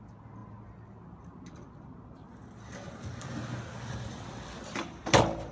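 Skateboard wheels rolling on concrete, growing louder from about halfway through, then a sharp loud crack of the board followed by two more clattering impacts as the trick is bailed and the board and rider hit the ground near the end.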